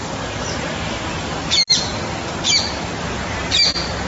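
A small bird calling: three short, high chirps, each falling in pitch, about a second apart.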